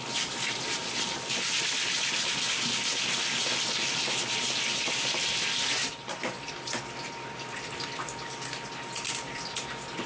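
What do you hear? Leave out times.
Water running from a hose-type kitchen tap over live swimming crabs as their shells are rinsed and scrubbed, with scattered clicks and knocks of shell against the wooden board.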